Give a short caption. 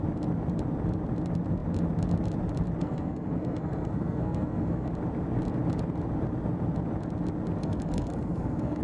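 Car engine and tyre noise heard from inside a moving car: a steady engine hum over road rumble.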